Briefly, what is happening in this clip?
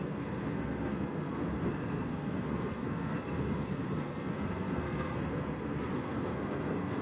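Freight train cars rolling past: a steady rumble of steel wheels on rail, with scattered clicks as the wheels cross rail joints.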